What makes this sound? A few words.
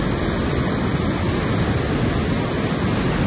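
wind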